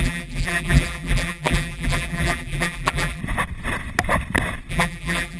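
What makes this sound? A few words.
footsteps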